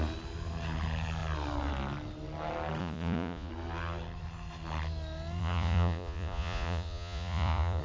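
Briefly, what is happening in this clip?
Blade Fusion 550 electric R/C helicopter in flight, its rotor and motor whine rising and falling in pitch again and again as it manoeuvres and passes, over a low rumble that swells and fades.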